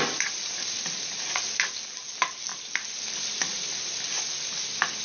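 Chopped onions sizzling in olive oil in a nonstick wok, with a spatula scraping and knocking against the pan as they are stirred. Fish frying in a second pan adds to the steady sizzle.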